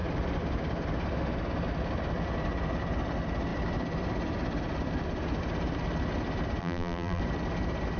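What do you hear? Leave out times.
British Rail Class 08 diesel shunter's English Electric six-cylinder engine idling with a steady deep rumble and a thin high whine.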